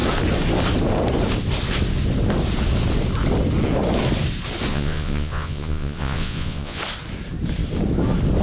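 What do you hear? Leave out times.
Wind buffeting the microphone of a pole-held action camera while a snowboard rides through deep powder snow.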